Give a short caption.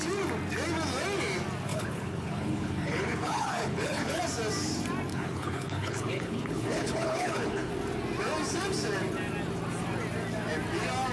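Several front-wheel-drive figure-eight race cars running at low speed on a dirt track, a steady low engine drone, with crowd chatter over it.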